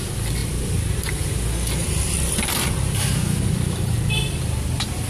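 Steady low rumble of road traffic, with a car engine running close by, and a few short sharp knocks over it.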